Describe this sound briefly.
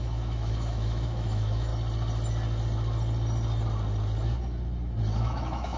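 Komatsu D20P bulldozer's diesel engine running steadily.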